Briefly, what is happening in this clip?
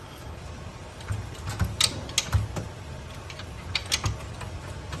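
Scattered clicks and knocks of the cassette deck's tape transport mechanism and chassis being handled and fitted back into place.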